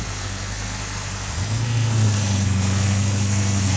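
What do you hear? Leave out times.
Monster buggy's engine running.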